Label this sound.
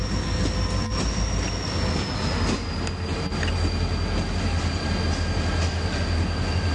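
train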